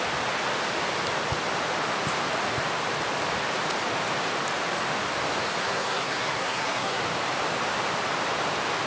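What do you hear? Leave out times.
Steady rushing of water, an even hiss that holds unchanged throughout, with a few faint ticks over it.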